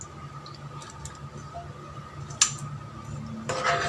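A serving spoon clicks sharply against a ceramic bowl about two and a half seconds in as curry is spooned into it, with fainter clicks around it. A steady low hum runs underneath, and a short pitched sound comes about three and a half seconds in.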